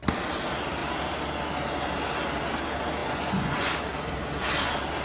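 MIG welding arc burning: a steady, even hiss that starts abruptly with a sharp click and cuts off suddenly near the end, with two brief louder surges toward the end.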